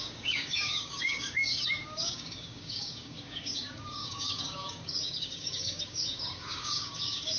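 Small birds chirping: many short, high chirps and quick rising notes, coming one after another, over a steady low hum.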